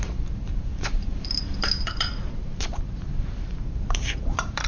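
Plastic pump-style cupping cups being released from the skin one after another: a series of sharp plastic clicks, with a thin high whistle about two seconds in and a short hiss of air about four seconds in as the valves let air in and the cups come off.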